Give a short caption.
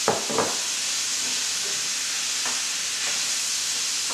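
Chicken thighs, bacon, onion and diced apples sizzling steadily in a stainless steel sauté pan.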